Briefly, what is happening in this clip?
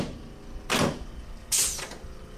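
Chiropractic lumbar adjustment.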